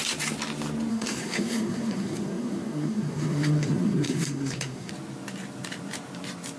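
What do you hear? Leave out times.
Origami paper rustling and crinkling in short crisp strokes as a sheet is handled, folded into a triangle and creased flat against a table.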